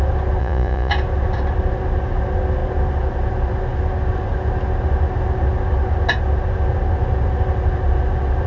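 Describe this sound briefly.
Inverter microwave oven running with a steady low hum, and a handful of sharp snaps as the metal pieces inside (lead birdshot, brass shell casings, a screw) arc and spark.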